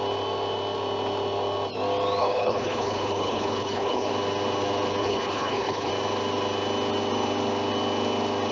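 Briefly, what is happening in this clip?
Bosch stand mixer's electric motor running steadily with a whine, its beater working the creamed butter, sugar and egg mixture in a stainless steel bowl.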